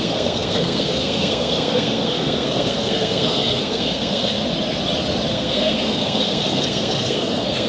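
Dense, steady chorus of many caged canaries and finches chirping and singing together, with a few sharper high chirps standing out, over a low, even background noise.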